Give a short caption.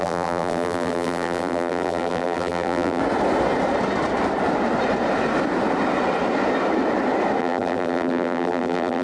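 Steam-hauled passenger train behind LMS Jubilee Class 4-6-0 No. 45699 Galatea passing close at speed, its coach wheels clattering over the rail joints.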